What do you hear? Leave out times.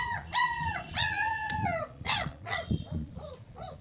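German Shepherd puppies whining.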